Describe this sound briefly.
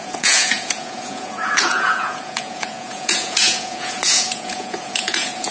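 A thin metal tool pries and scrapes along the seam of a Samsung TV remote's plastic case, with irregular sharp clicks and snaps as the case's clips give way one by one. There are a few longer scrapes.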